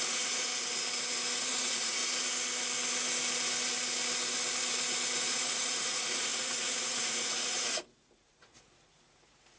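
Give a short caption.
Toolpost-mounted drill motor on a mini lathe spinning a centre drill into a brass tube, spotting an off-centre hole.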